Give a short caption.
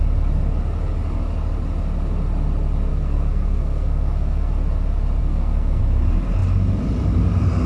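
Dennis Trident 2 double-decker bus heard from inside the passenger cabin: its diesel engine runs with a steady low rumble.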